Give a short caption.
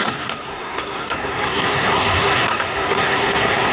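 Vacuum cleaner running steadily on its lowest setting.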